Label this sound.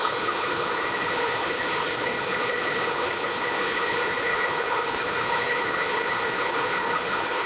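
lathe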